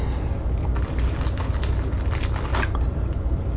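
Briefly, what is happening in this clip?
Scattered light clicks and taps over a steady low electrical hum.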